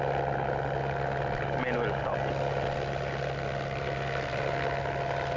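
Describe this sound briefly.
Aircraft propulsion running with a steady low hum and a high whine.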